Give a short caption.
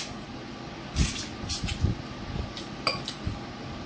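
Hands cracking and peeling sauce-coated seafood shells.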